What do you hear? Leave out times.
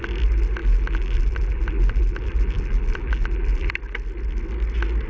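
Steady wind rush and buffeting on the microphone of a camera riding on a moving road bicycle, with the rumble of the tyres rolling on asphalt underneath.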